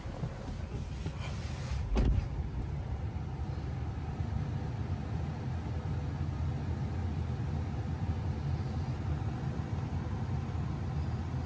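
A Tesla Model 3's door shutting with a single heavy thump about two seconds in, followed by a steady low rumble.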